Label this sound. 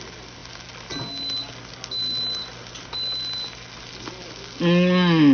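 pressure cooker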